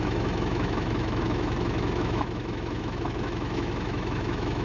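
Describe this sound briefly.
Truck engine idling steadily, with a few knocks as oil palm fruit bunches are thrown into the steel truck bed.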